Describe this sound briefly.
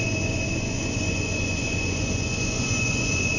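After a moment of near silence, the sound cuts in suddenly: Norfolk Southern diesel-electric locomotives passing with a freight of coal hoppers, engines running with a steady rumble that grows slowly louder.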